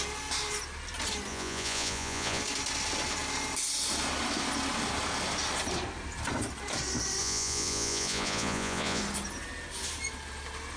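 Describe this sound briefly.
Automated side-loader garbage truck running on natural gas, its engine running steadily while the hydraulic arm lifts, shakes and sets down a wheeled cart with repeated knocks and bangs.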